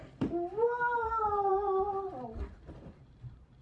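A short sharp click, then a single long vocal call, held for about two seconds and dropping in pitch at the end.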